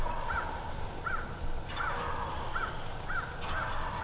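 Wild turkeys clucking: a slow, even series of short calls, a little more than one a second.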